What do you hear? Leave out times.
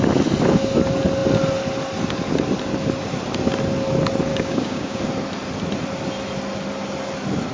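Large container ship EVER GOVERN passing close by.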